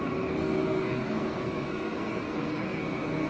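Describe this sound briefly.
Workhorse upright vacuum cleaner running steadily as it is pushed back and forth over carpet, a continuous motor whine over the rush of air with slight swells in loudness.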